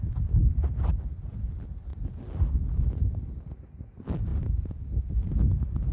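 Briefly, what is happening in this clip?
Microphone handling noise from a headset microphone's cable and clip being handled and fastened to clothing: irregular rubbing with a low rumble, broken by knocks and clicks.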